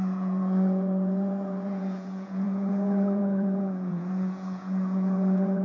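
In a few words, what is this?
car engine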